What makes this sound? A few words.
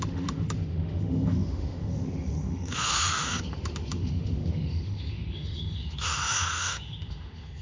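fishing reel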